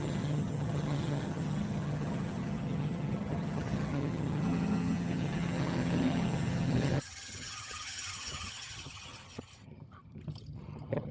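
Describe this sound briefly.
Sea-Doo jet ski engine running under way.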